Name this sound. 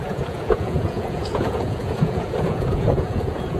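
boat hull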